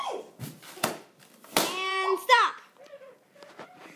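Latex balloon being squeezed against a padded armchair to burst it without teeth or nails: a sharp snap about a second in, then a louder sharp pop near the middle. Right after the pop a girl's voice cries out, holding a note and then falling.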